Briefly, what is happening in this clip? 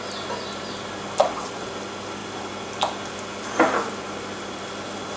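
Vegetables being put into a stainless steel pot of cold water with pork ribs: three short splashes and knocks against the pot over a steady faint hiss.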